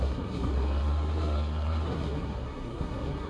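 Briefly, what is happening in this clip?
Sport quad (ATV) engine running hard on a rough trail, the throttle opening and easing off over and over.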